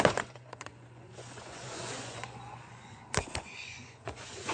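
Handling noise from a cardboard toy box: sharp knocks right at the start and again a little past three seconds, with soft rustling and scraping between.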